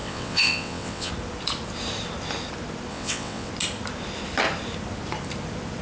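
Tableware noises during a meal: a few separate sharp clinks of a spoon against a glass bowl, the loudest about half a second in with a short ring, and a duller knock near the end.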